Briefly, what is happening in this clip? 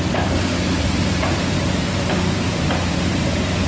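A steady low hum throughout, with scattered light knocks and taps of a wooden rolling pin on a wooden board as roti dough is rolled out.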